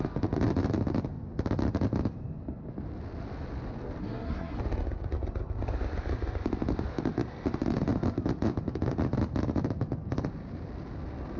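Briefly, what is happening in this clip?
Fireworks finale: aerial shells bursting in rapid volleys over a continuous low rumble of booms.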